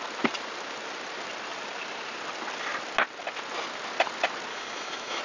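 About five sharp clicks of a hair straightener's plates closing on wig hair and being handled, the loudest about two and a half seconds in, over a steady faint hiss.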